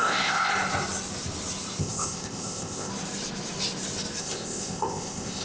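Chalk writing on a blackboard: faint, intermittent scratching strokes, a little stronger in the first second, over a low steady room hum.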